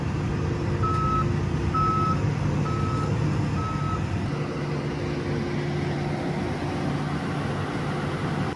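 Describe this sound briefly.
Diesel engines of John Deere farm machinery running steadily, across several cuts.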